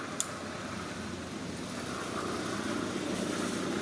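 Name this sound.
rumble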